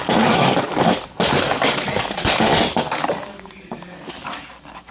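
Handling noise as the camera is moved: a rapid run of knocks and clicks for about three and a half seconds, then it dies down to a faint background.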